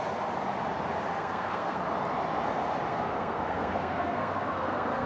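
A VIA Rail passenger train's cars rolling on the rails, making a steady, even noise.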